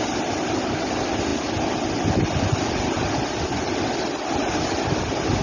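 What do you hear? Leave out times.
Steady rush of river water pouring over low rocky waterfalls and rapids, with gusts of wind buffeting the microphone.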